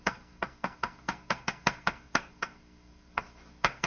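Chalk tapping and clicking on a blackboard while formulas are written: a quick run of about a dozen sharp, faint taps, roughly four a second, that breaks off a little under three seconds in, then two more near the end.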